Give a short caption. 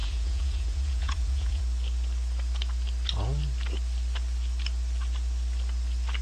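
Mouth sounds of someone chewing a piece of steak: faint scattered wet clicks.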